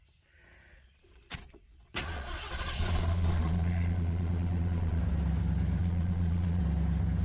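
1973 Ford Torino engine starting, heard from inside the cabin: after a quiet moment with a faint click, the starter cranks briefly about two seconds in, the engine catches and settles into a steady idle.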